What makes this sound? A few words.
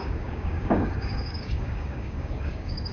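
chirping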